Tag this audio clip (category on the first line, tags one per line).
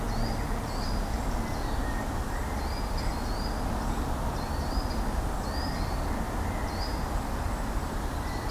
Soundscapes > Nature
artistic-intervention
alice-holt-forest
sound-installation
nature
soundscape
field-recording
modified-soundscape
natural-soundscape
raspberry-pi